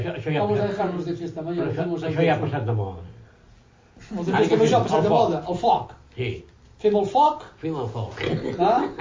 SBG, Iglesia - El Campaner de St. Bartomeu
Josep 'Pepet' Baulenas, campaner de Sant Bartomeu durante casi cincuenta años, regresa al campanario para tratar de reproducir algunos de los repiques tradicionales.
1 August, 10:00